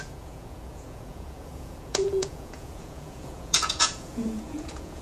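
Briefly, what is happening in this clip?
A waterproof Bluetooth speaker gives one short, loud, high-pitched beep as its large round button is pressed.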